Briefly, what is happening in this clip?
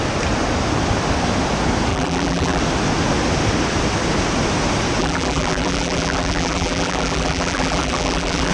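Creek water rushing through narrow channels carved in bedrock, a steady roar of small cascades and white water.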